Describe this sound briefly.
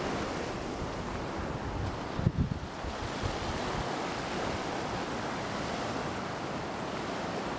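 Steady ocean surf breaking and washing onto a sandy beach, with wind on the microphone. A few brief louder bumps and short voice sounds stand out above it.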